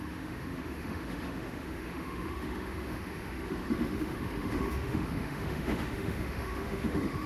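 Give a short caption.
Running sound heard from inside a JR East 205 series 3100-subseries electric train under way: a steady rumble with a thin motor whine that slowly rises in pitch as the train gathers speed.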